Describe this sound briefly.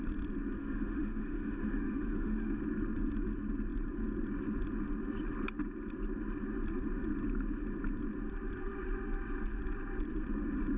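Steady travel noise from a camera riding on a two-wheeler along an asphalt road: wind on the microphone and road rumble, unbroken.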